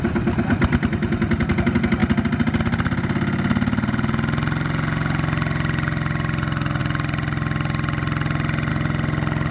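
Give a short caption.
Single-cylinder diesel engine of a two-wheel walking tractor (Kubota ZT155 type) chugging under load while hauling a loaded trailer through deep mud. Its pitch rises and falls as the throttle changes, and its tone shifts abruptly several times.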